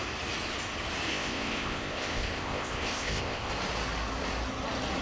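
Steady road noise and low rumble inside a moving vehicle.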